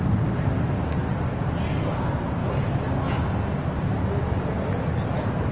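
Steady low room hum of a busy public hall, with faint, indistinct voices in the background.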